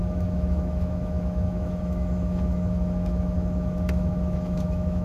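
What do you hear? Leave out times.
Cabin noise of a Bombardier CRJ900 taxiing.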